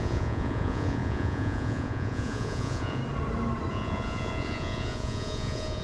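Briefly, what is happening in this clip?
JR Kyushu 811 series electric train running in alongside the platform.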